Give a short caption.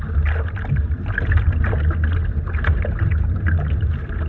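Water slapping and splashing against a Laser dinghy's hull in choppy water, with many irregular sharp slaps, over a heavy wind rumble on the deck-mounted camera's microphone.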